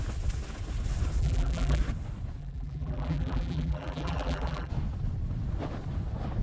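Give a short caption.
Snowboard sliding and carving down a groomed piste, its base and edges hissing and scraping over the snow, with wind buffeting the microphone.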